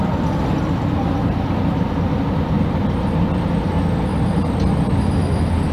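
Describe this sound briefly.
Interior of a 1999 MAN NG312 articulated diesel city bus under way: steady engine and road rumble.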